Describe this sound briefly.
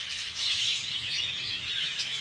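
Birds chirping, a dense, continuous chorus of many small, quick calls.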